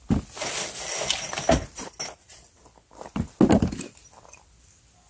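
Scrap wooden boards and blocks being handled and set down against a wooden deck step and a concrete block: a few irregular knocks and clatters with rustling between them. The sharpest knock comes a little under two seconds in, and a short cluster follows a couple of seconds later.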